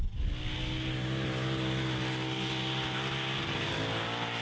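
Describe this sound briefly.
Supercharged V8 engines of mini modified pulling tractors running hard under load.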